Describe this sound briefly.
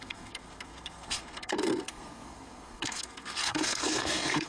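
Smiths Enfield mantel clock ticking under a run of handling noise as its wooden case is moved and turned round.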